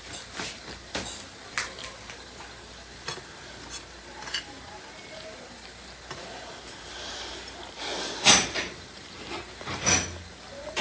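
A person eating by hand: faint clicks and scrapes of fingers and food against a glass dish, with two louder knocks about eight and ten seconds in.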